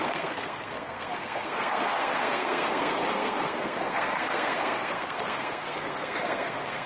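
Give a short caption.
Atlantic Ocean waves breaking and washing up a beach.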